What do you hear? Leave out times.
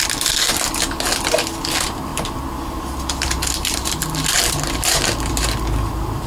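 Trading card pack wrappers being torn open and crinkled, one after another.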